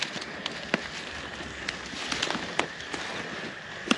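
Footsteps crunching through dry leaf litter: irregular, sharp crackles of leaves breaking underfoot as people walk through hardwood forest.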